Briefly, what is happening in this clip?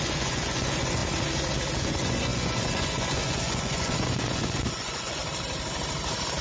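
Homemade bandsaw sawmill running and its blade sawing lengthwise through a large acacia log, a steady machine din.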